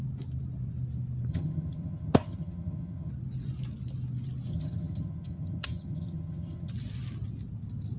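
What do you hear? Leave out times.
Wood campfire crackling.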